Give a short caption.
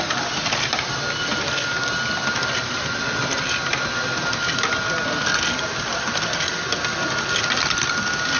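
Motorised Lego Great Ball Contraption modules running: plastic gears and mechanisms whirring and clattering, with many small clicks of plastic balls being lifted and dropped.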